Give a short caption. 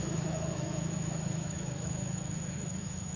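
Steady background hum, like a distant engine running, with a constant high-pitched hiss above it.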